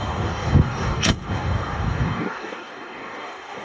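A dull thump and then a sharp click about a second in, from handling the bow anchor-locker hatch under the boarding ladder. A low rumble of handling noise on the microphone stops about halfway through.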